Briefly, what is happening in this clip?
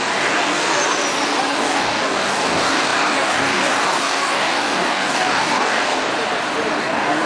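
Busy city street ambience: a steady wash of traffic noise with scattered voices of passers-by.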